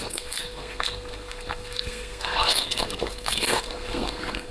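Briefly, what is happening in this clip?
Fingers peeling the shell off a large prawn close to a clip-on microphone: irregular crackling and snapping of the shell, with a few sharper cracks. A faint steady hum runs underneath.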